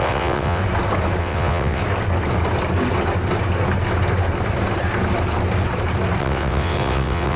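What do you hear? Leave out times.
LG washing machine's direct-drive motor running, its exposed rotor turning the drum.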